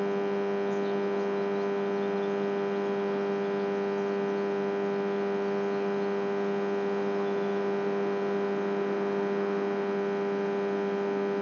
`Massive electical transformer